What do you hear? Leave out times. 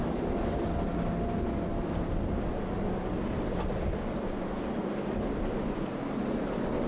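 Twin outboard engines of a cabin cruiser running at speed through rough inlet chop.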